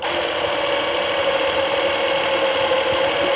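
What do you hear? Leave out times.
Electric drill running steadily as a twist bit bores slowly, with light pressure, through a sheet-metal toolbox corner.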